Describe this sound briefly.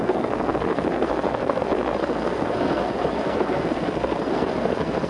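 Steady engine drone of the aircraft filming the flood damage, heard from inside the aircraft. It gets a little louder.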